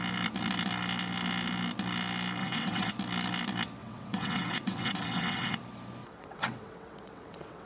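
Microwave oven running with a metal cordless drill inside: a steady electrical hum under loud crackling and buzzing from arcing inside the oven. It breaks off briefly about three and a half seconds in and stops about five seconds in. A few sharp clicks follow.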